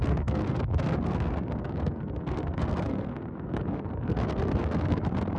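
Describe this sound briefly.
Wind rushing and buffeting the microphone.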